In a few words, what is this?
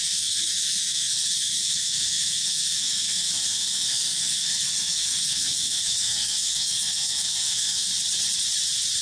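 insects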